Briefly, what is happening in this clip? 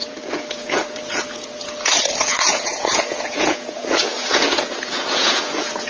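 Close-miked eating sounds: irregular crunchy bites and chewing, with clusters of louder crunching, over a faint steady hum.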